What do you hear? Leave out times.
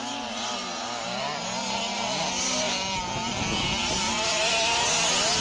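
Several 1/5-scale gas RC trucks' small two-stroke engines revving up and down together as they race on dirt, their pitches rising and falling against each other.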